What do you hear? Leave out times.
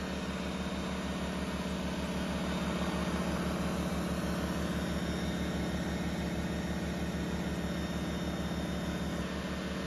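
Two Firman W2000i inverter generators running in parallel under about a 2,000-watt load, with a shop vac running on their output.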